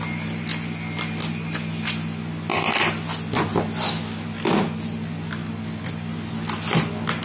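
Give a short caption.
Small screws being unscrewed from a laptop's keyboard and lifted out, with scattered clicks and taps of the screwdriver and plastic casing, over a steady low hum.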